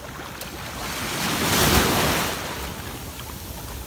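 Small sea waves breaking and washing up the shallows of a sandy beach, the surf swelling to its loudest about two seconds in and then easing, with wind buffeting the microphone.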